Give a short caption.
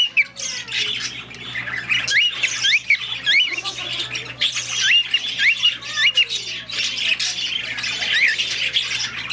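Cockatiels and other cage birds chattering and squawking together: a dense, continuous stream of short, high squeaks and whistles, over a steady low hum.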